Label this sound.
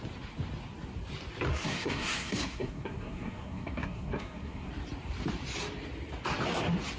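ruler scraping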